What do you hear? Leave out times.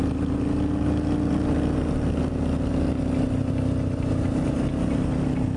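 Motorcycle engine running steadily at cruising speed, with wind noise over the bike-mounted microphone.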